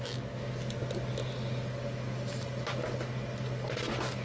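Hard plastic phone-case packaging being handled: a few light clicks and taps, one near the start, one near three seconds and a quick cluster around four seconds, over a steady low hum.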